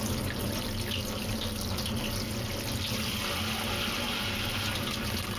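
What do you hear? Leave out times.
Kitchen tap running steadily, water pouring onto cupped hands and into a stainless steel sink. The splashing brightens now and then as a white Java sparrow bathing under the stream flutters its wings.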